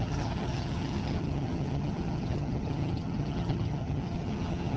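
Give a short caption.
Wind buffeting the microphone with a heavy low rumble, over the steady wash of ocean surf on the beach.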